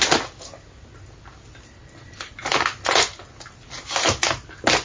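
Plastic snack bag crinkling as its top edge is pinched and worked through a handheld heat sealer. The crinkling comes in short rustles: one at the start, then two more after a quiet second or two.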